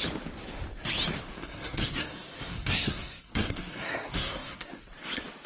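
A small hand tool digging and scraping packed snow away from the base of a tent, crunching in short strokes about once a second, with a sharp click about halfway through.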